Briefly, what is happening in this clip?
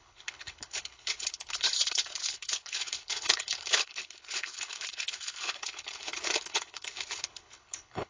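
Foil trading-card pack wrapper being torn open and crinkled by hand.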